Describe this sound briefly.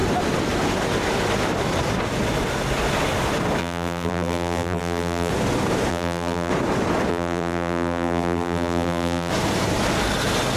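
Go-kart engines running hard through a lap, their pitch rising and falling with the revs, half buried under constant loud wind buffeting on the microphone.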